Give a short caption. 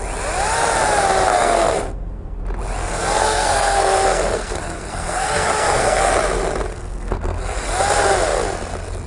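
Makita top-handle battery chainsaw run in five bursts cutting wood, the electric motor's whine rising as it spins up and falling away as the trigger is let off each time.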